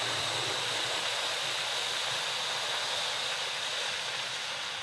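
A man's long, forceful exhalation through the mouth: a steady hiss of breath that holds level and starts to fade near the end, as the lungs are emptied in a deep diaphragmatic breathing exercise.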